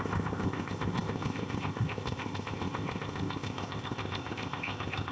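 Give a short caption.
Single-cylinder diesel engine of a two-wheel hand tractor chugging steadily under load as it drags a leveling board through flooded paddy mud. It grows gradually fainter as the tractor moves away.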